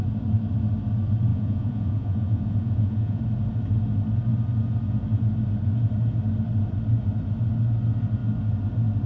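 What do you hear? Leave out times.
Steady low rumble of an Airbus A350's Rolls-Royce Trent XWB engines and the airflow, heard inside the cabin during the climb, with a faint high whine above it.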